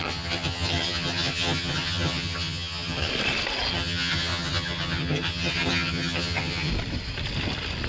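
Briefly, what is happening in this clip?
Wind rumbling on the microphone of a mountain bike rider's camera while riding a leaf-covered dirt trail. Many short clicks and knocks come from the bike rattling over the rough ground.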